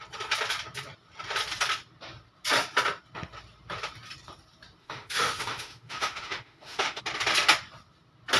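Thin gold bangles clinking and jingling against each other in short, irregular bursts as the stack is shifted and turned in the hand.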